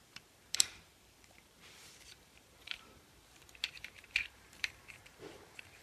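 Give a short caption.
Hard plastic Lego Bionicle pieces clicking and tapping as they are handled and snapped together: faint, irregular clicks.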